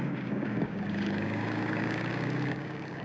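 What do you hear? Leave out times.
Engine of the Firefly, a tracked heat-shield vehicle, running as it drives: a steady low hum over a noisy rumble.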